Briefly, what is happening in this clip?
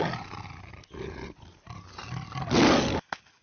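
Tiger roaring and snarling in a series of loud, rough roars.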